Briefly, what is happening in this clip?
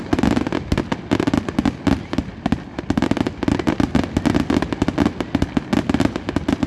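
Fireworks display.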